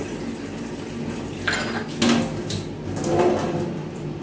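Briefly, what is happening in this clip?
Kitchen tap running into a stainless steel sink.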